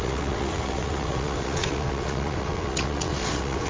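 Cummins ISL turbo-diesel engine idling, a steady low hum heard from inside the motorhome's cab, with a few faint clicks.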